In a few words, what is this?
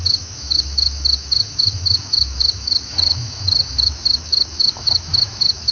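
cricket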